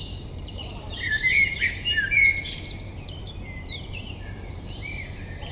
Atlantic Pond, Ballintemple, Cork, Ireland - Dawn Chorus w/ Prominent Blackbird
Recorder placed on a tiny tripod in the grass facing east. Cloudy with very little wind, before dawn. I attempted to catch the reverb from the clearing in the trees. I like how prominent the blackbird ended up to the right of the stereo.
Munster, Ireland, 3 May